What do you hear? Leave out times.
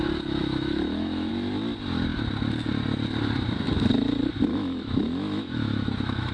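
Dirt bike engine running close to the microphone, its pitch rising and falling over and over as the throttle is opened and closed. Occasional knocks come through as the bike rides over rough ground.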